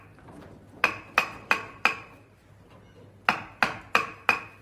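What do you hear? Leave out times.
Hammer driving nails.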